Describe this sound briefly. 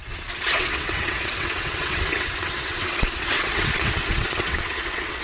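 Fish frying in hot oil in a pot.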